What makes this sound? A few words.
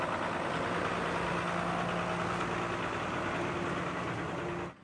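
truck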